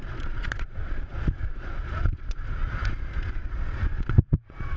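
Wind rushing over the microphone and skis hissing and scraping over hard, rutted snow at speed, with scattered sharp clicks and knocks as the skis chatter over the ruts. The sound drops out briefly about four and a half seconds in.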